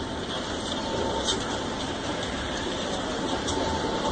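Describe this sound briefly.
Cars driving past across a railroad crossing, a steady traffic noise.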